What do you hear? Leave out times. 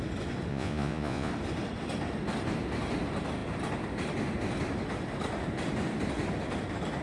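R160 subway train accelerating away from an elevated station.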